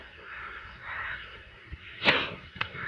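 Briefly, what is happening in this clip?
Crows cawing.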